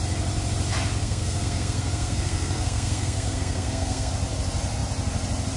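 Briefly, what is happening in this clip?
Heavy engine running steadily at a constant speed, a deep even rumble with a steady hiss over it.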